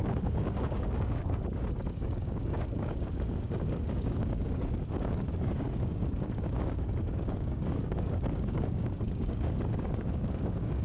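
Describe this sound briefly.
Steady rush of wind over a tail-mounted microphone, with the drone of a Cessna's piston engine and propeller underneath.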